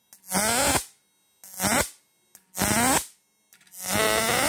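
Four loud, harsh electrical buzzes of about half a second each, each rising in pitch: the high-voltage output of a homemade transistor inverter (an electric fish-shocking machine) arcing as its lead is touched to the terminal, with bright flashes.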